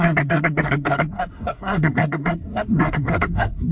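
Hand-blown waterfowl calls, worked fast to draw circling mallards in: quick runs of loud, short, reedy notes over a low drone, with brief breaks between the runs.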